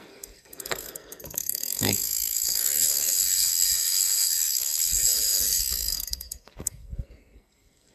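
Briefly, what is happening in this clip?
Spinning reel's drag buzzing as a hooked carp pulls line off the spool.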